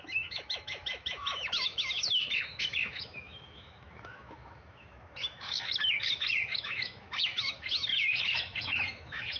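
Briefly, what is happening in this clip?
Common mynas calling in dense runs of short, high, rapidly repeated calls, as two of them fight on the ground.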